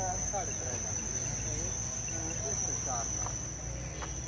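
Steady, high-pitched insect chorus trilling without a break, over a low outdoor rumble, with brief background voices just after the start and about three seconds in.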